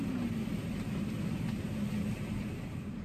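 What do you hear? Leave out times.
Combine harvester running, heard from inside its cab.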